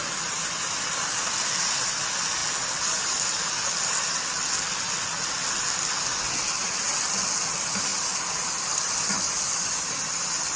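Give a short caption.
Steady hiss of a stovetop pot of alugbati (Malabar spinach) simmering in water, swelling and easing gently.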